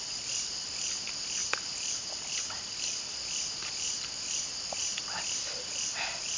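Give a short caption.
Night insects, likely crickets, chirping steadily in an evenly pulsing chorus, with small scattered clicks of a spoon on a plastic plate.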